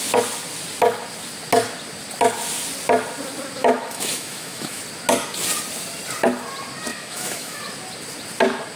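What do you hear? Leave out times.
Repeated chopping, a blade striking wood.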